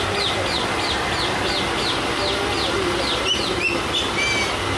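A bird gives a quick run of short falling chirps, about three a second, then a few different calls near the end, over the steady splashing of a small garden pond waterfall.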